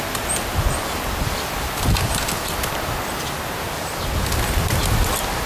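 Great spotted woodpecker pecking at peanuts through a wire-mesh feeder: bursts of quick, sharp taps about two seconds in and again near the end, with a few soft low thumps.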